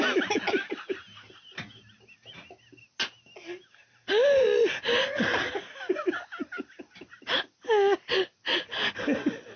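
A man laughing hard in repeated bursts. The laughter eases off for a couple of seconds, then breaks out loudly again about three and a half seconds in.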